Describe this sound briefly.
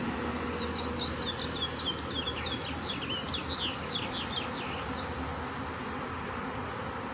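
Swarm of honeybees buzzing steadily around an open hive box as the clustered swarm moves down off its branch into the hive.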